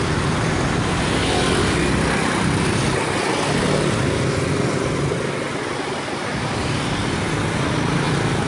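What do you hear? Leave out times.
Dense street traffic heard while riding along in it: the steady running of many motorbike and scooter engines around, with road noise.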